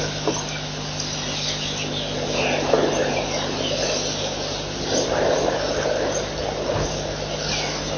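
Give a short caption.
Many birds chirping and calling in short, overlapping calls, over a steady low hum.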